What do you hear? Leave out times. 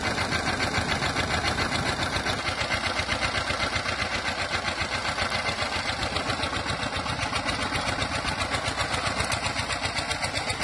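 Small electric motor and drive of a homemade toy tractor running steadily with a fast, even rattling whir.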